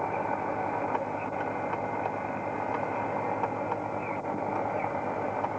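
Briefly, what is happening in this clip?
Fishing boat's engine running steadily, a dense continuous drone with no change in speed.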